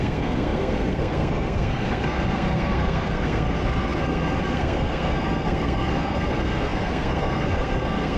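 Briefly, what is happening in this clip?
Motorcycle riding along a winding road, its engine running steadily under heavy wind rush.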